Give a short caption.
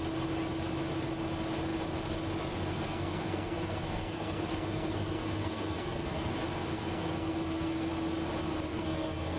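Volvo B7TL double-decker bus's engine cooling fan whining loudly (the 'hoover' sound) over the engine and road noise while the bus is moving.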